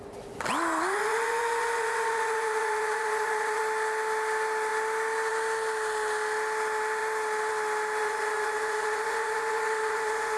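A corded 110-volt electric drill with a sticky-pad sanding disc, sanding stained end grain out of old wood. It starts about half a second in. Its whine dips briefly, then holds one steady pitch over the hiss of the abrasive on the wood.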